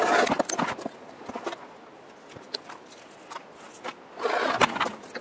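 Rough scraping and rubbing noises in two bursts, one at the start lasting about a second and another about four and a half seconds in, with scattered short clicks in between.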